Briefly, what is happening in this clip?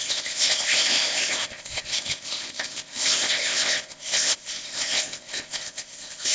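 Plastic bottles and containers being handled, with scattered knocks, clinks and rustling.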